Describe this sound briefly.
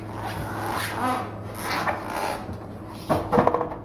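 Handling noise of an agricultural tractor tyre on a steel wheel being lifted and stood upright: rubber scuffing and rubbing.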